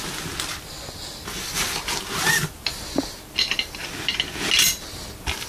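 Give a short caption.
Metal laryngoscope blades and handle clicking and clinking as they are handled in a fabric kit roll, with cloth and plastic rustling.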